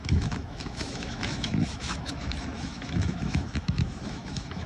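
Sheet of paper being folded and creased by hand against a smooth surface: soft, irregular rustles, scrapes and taps, with a few dull bumps from the hands pressing down.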